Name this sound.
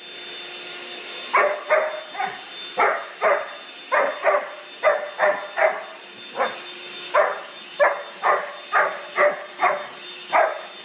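dog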